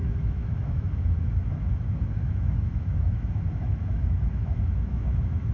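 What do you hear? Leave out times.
Cabin noise inside a moving Joetsu Shinkansen train: a steady low rumble.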